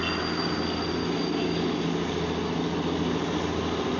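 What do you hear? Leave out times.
Darjeeling Himalayan Railway narrow-gauge diesel locomotive running steadily as it hauls two coaches along the track, a low engine drone with a thin high whine over it.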